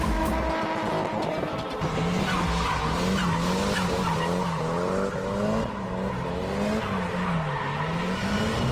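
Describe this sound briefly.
A car engine revving up and down in repeated swells while its tyres squeal and skid through a drift.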